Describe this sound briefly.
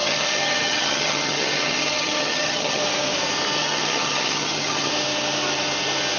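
Biesse Rover 322 CNC router working: a steady machine noise with several held tones over a rushing hiss.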